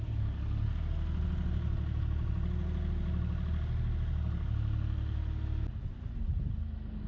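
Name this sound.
reversing alarm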